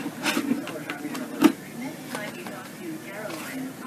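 Light clicks and taps of a wire-bound paper book being handled, its cover and metal rings knocking. The loudest click comes a bit over one and a half seconds in.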